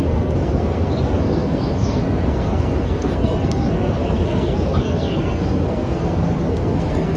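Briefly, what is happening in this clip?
Steady rushing of river rapids, with birds chirping faintly now and then.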